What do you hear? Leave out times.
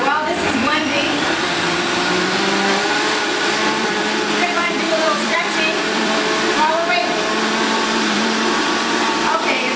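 Countertop blender: a few clicks.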